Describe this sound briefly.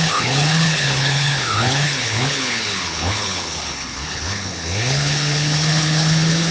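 Two-stroke chainsaw cutting into a wood stump.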